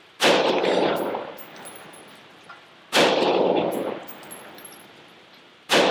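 Three rifle shots from a Remington 7615 pump-action rifle, about two and a half seconds apart. Each shot rings out and dies away slowly in the metal-walled building.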